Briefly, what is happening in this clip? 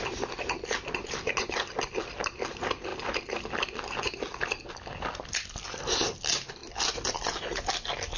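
Close-miked eating: a person biting pieces of sauce-glazed chicken off a skewer and chewing them, a continuous run of small clicks and crunches.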